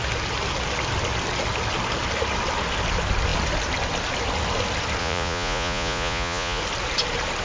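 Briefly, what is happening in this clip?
Steady running, trickling water in a rock-lined pond, with a few short sharp ticks scattered through.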